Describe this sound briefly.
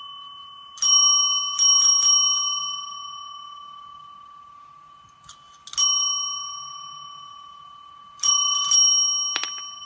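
Chrome desk service bell rung by a cat's paw: single dings and quick runs of three or four, each ringing out with a long, slow decay.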